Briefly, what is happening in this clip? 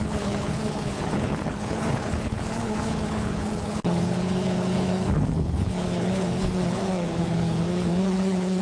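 Motor hum running steadily at several pitches that waver slightly.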